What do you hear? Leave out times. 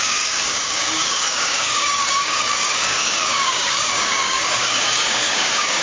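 Floor demolition work.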